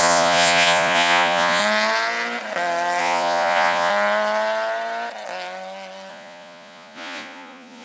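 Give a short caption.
Citroën Saxo rally car accelerating hard out of a tight turn and away.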